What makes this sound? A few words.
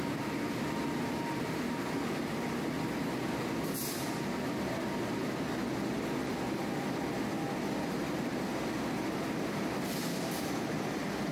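train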